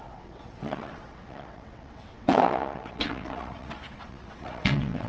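Padel ball hits during a rally: the ball is struck by rackets and rebounds off the court's glass walls. There are five sharp hits at uneven intervals, the loudest about two and a half seconds in, and a duller thump about four and a half seconds in.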